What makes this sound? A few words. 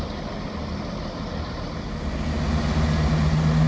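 diesel train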